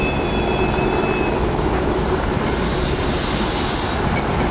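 SEPTA Regional Rail electric multiple-unit train running on the curved approach, a steady rail rumble with a thin high wheel squeal that fades out about a second in.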